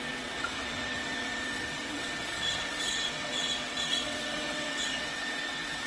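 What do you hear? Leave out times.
CNC wood router spindle running with a steady high whine while its bit carves wood.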